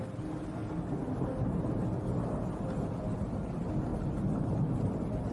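Thunderstorm: long rolling thunder rumbling over steady rain, swelling twice.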